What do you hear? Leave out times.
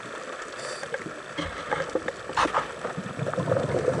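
Scuba diver breathing through a regulator underwater: short hissing inhalations and a steady rush of exhaled bubbles, with a few sharp clicks.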